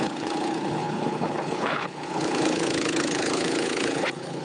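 Go-kart's small engine running steadily as the kart drives along, a continuous buzz heard from the seat. It is broken by two short rushes of noise, about two seconds in and again a little past four seconds.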